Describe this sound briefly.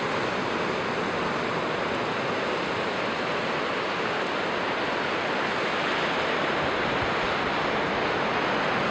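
Surf breaking on a sandy beach: a steady, even rush of sea noise.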